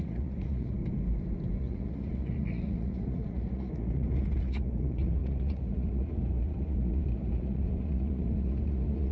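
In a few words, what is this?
car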